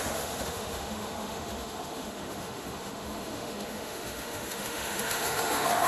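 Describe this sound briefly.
Lionel toy train running around its track.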